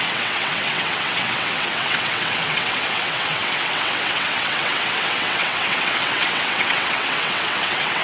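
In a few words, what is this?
rain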